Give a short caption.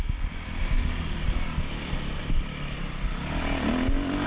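Yamaha YZ250F's four-stroke single-cylinder motocross engine, heard from on board, revving up and down hard as the bike is ridden.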